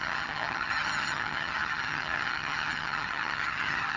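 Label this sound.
geese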